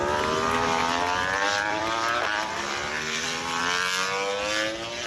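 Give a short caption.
MotoGP bikes' four-cylinder racing engines at full throttle, the pitch climbing steeply through each gear and dropping back at every upshift, again and again as the bikes accelerate past.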